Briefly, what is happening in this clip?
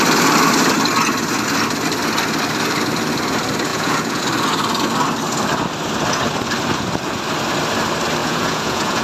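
New Holland combine harvester running steadily while cutting wheat, its engine and threshing machinery making a continuous, even drone heard from the cab.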